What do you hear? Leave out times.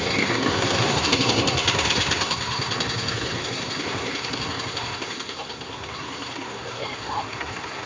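A vehicle engine passing close by.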